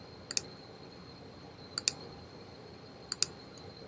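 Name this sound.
computer mouse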